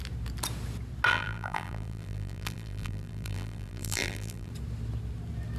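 A few sharp plastic clicks as a lipstick's clear cap is pulled off and the tube handled. The loudest comes about a second in, and a second, softer clatter follows about four seconds in.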